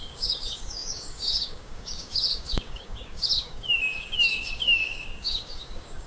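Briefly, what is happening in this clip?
Birds singing and chirping steadily, with many short calls overlapping.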